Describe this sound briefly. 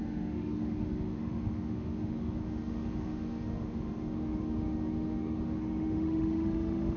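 Lamborghini Aventador's V12 engine heard from inside the cabin while driving, a steady drone over road and tyre noise.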